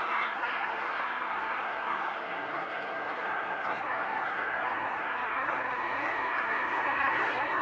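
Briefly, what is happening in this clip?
Road traffic.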